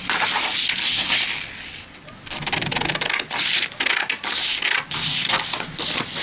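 Paper handled and rustling, then from about two and a half seconds in, large scissors cutting through stiff pattern paper in a quick run of snips.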